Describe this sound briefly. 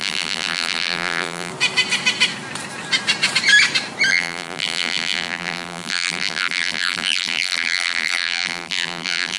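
A flock of red-and-green macaws squawking.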